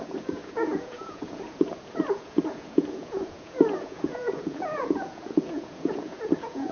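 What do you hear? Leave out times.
A litter of newborn Hovawart puppies squeaking and grunting while nursing: many short squeaks that fall in pitch, overlapping one another, mixed with quick low grunts and clicks.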